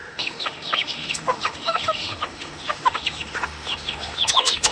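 Chickens clucking and chirping: many short high calls in quick, overlapping succession, starting abruptly about half a second in.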